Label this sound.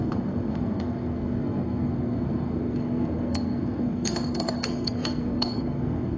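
utensils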